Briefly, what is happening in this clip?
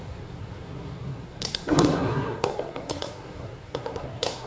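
Black felt-tip marker drawing short strokes on paper: a dozen or so brief scratches at irregular intervals.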